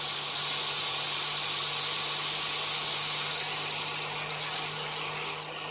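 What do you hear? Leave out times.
Ikon electric mixer grinder running at speed, its steel jar blending mango pieces, ice cubes, sugar and milk into a milkshake: a steady motor hum with a dense whirring noise over it.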